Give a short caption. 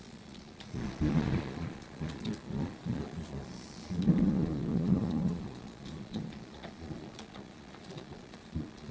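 Heavy rain falling steadily.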